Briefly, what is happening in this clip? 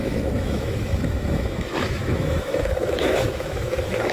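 Skateboard wheels rolling steadily over smooth polished concrete, a continuous low rumble.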